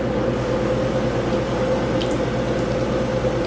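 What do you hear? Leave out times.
A steady background hum.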